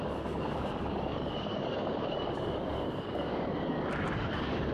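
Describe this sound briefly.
AH-64 Apache attack helicopters in flight: a steady rotor thrum with a faint high turbine whine that slowly rises in pitch.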